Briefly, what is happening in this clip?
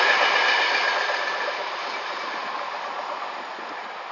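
Passenger coaches of a train hauled by A1 Pacific steam locomotive 60163 Tornado rolling past on the rails.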